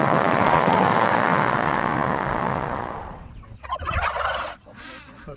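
A large flock of farm poultry calling together in a dense din that fades away over about three seconds, then a short louder patch and a few single calls near the end.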